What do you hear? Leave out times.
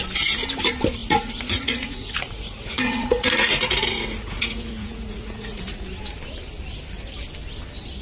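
Steel utensils clinking and knocking, a ladle against a stainless steel pot.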